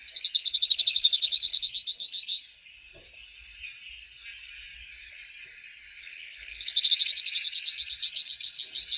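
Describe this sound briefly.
Grassland yellow finch (Sicalis luteola) singing long, rapid, high trills of fast repeated notes in four bouts. The bouts are broken by short pauses in which a faint steady hiss carries on.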